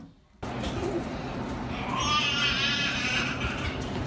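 A young child's high-pitched, wavering squeal lasting about a second and a half, over a steady background rush that starts suddenly about half a second in.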